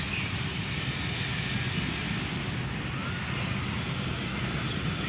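Diesel locomotive hauling a passenger train, its engine running with a steady low rumble as it approaches slowly.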